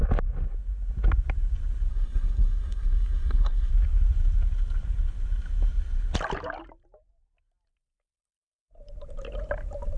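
A low rumble with scattered knocks as the camera is handled above the sea. About six seconds in, a splash as the camera plunges into the water. After a short silence come muffled underwater gurgling and a steady hum.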